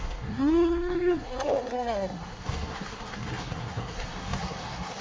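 A person's long, drawn-out call, rising and then held for about a second, followed at once by a shorter falling call. Underneath is a steady low rumble of wind and water sloshing against the boat.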